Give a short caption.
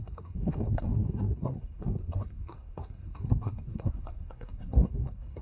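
Hoofbeats of a ridden mustang horse: a continuing series of uneven clip-clop hoof strikes on the ground.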